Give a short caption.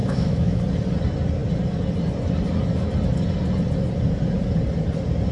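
Steady low rumble of room noise with no distinct events.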